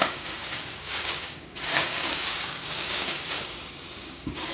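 Rustling and crinkling of snack packaging being handled, an uneven noise that swells and dips, with a sharper knock near the end.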